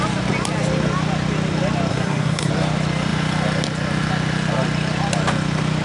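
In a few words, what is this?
footbag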